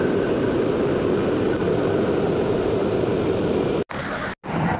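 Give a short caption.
Steady rumbling noise of a moving passenger train, heard from inside the carriage.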